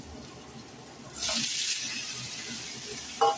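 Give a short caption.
Chopped garlic and chilli sizzling in hot oil in a wok, with scattered clicks and scrapes of a metal spatula against the pan.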